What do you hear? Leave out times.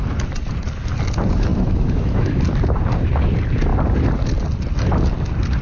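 Wind buffeting the microphone over the tyre rumble of a Commencal Meta V4 full-suspension mountain bike descending fast on a dirt singletrack, with frequent short clicks and knocks from the bike rattling over bumps and roots.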